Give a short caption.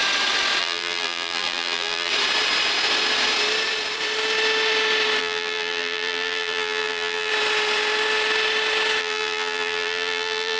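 Electric die grinder with a pink mounted stone whining steadily as it grinds the surface of a steel arbor turning in the lathe, with a continuous grinding hiss.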